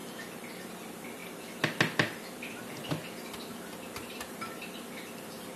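A utensil clicking against a ceramic plate while whipped topping is spread on toast: three quick clicks about one and a half seconds in, another about a second later, and a couple of lighter ones after that, over a faint steady hum.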